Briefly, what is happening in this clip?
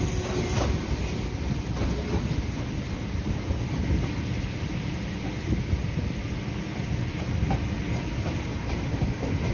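Diesel-hauled passenger train running along the line, heard from an open carriage window: a steady rumble of wheels on the rails with clickety-clack over the rail joints.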